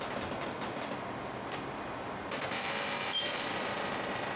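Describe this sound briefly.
Pneumatic robot arm's control valves clicking rapidly and unevenly while air hisses, as the arm moves carrying a 5 kg load.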